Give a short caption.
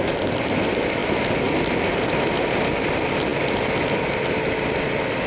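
Motorcycle engine running at speed under heavy wind and road noise.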